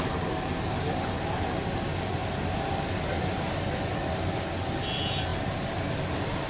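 Battered fish frying in hot oil in a big iron wok and on a wide flat tawa: a steady sizzling hiss over a continuous low rumble.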